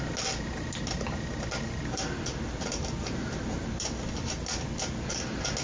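Light, irregular metallic clicks and ticks of a mini toggle switch and its small mounting nut being handled and fitted through a guitar's top by hand. The clicks start about half a second in and come more thickly toward the end.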